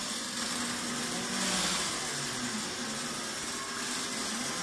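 Homebuilt CNC quilting machine running a pattern. The X and Y stepper motors whine, gliding up and down in pitch as the carriage changes speed, over a steady mechanical hum.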